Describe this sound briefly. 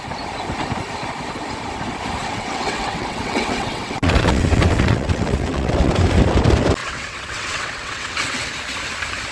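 Express passenger train running on the rails: a steady rumble with the clatter of wheels over the track. The sound changes abruptly a few times.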